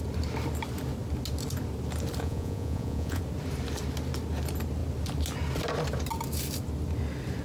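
Metal revolving hole-punch pliers clicking and clinking as they are squeezed through a leather-like handle tab to make a rivet hole, with a louder clatter and a short metallic ring about five and a half seconds in.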